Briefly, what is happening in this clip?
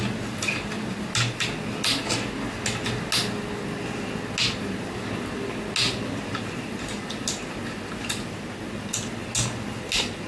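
Irregular sharp clicks and taps, about ten of them and unevenly spaced, from hands handling the plastic and metal parts of a Prusa 3D printer's extruder.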